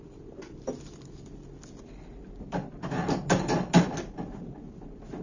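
A plastic syringe drawing up and squirting dye solution onto wet wool: scattered small clicks, then a cluster of louder crackling clicks about three to four seconds in.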